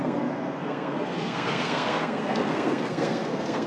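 Pontiac Firebird Trans Am driving fast across a dirt field: a steady rush of engine and tyre noise that starts suddenly, with a few light crackles from about two seconds in.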